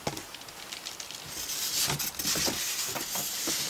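Cardboard box and its packing being handled: scattered clicks and knocks, then a denser rustling and scraping from about one and a half seconds in, as the computer is worked out of the box.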